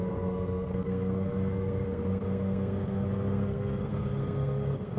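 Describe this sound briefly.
2021 Yamaha XSR900's inline three-cylinder engine running at a steady highway cruise, heard from the rider's seat over rushing wind. The engine note holds steady, with a couple of brief breaks.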